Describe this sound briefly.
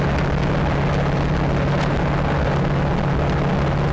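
A 1930 Model A Ford's four-cylinder engine runs steadily at highway speed on a newly installed FSI distributor, with a constant low drone under heavy wind and road noise.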